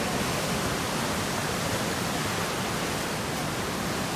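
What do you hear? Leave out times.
Whitewater of a surfable river standing wave, the Eisbach wave, a steady unbroken rush of fast water churning below a bridge.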